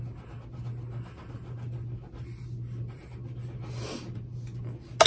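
Pencil drawing on paper, a faint scratching over a low steady hum, with one sharp click near the end.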